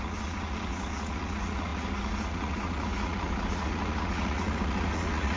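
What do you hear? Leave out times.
Mercedes-Benz diesel engine of a 2007 Freightliner M2 roll-off garbage truck running steadily while the truck's Galbreath hoist is raised hydraulically.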